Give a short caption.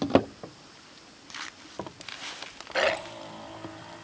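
Knocks, thumps and scrapes as a large plastic water jug is picked up and set down on gravel.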